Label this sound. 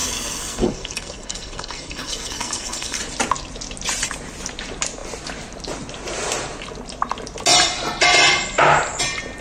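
simmering stew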